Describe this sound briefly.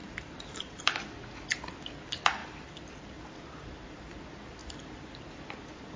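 A person eating: chewing.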